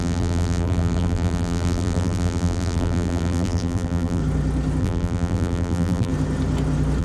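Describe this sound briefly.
Steady drone of a small fishing boat's engine and hydraulic net hauler running while a gill net is hauled aboard, with a higher hiss coming and going.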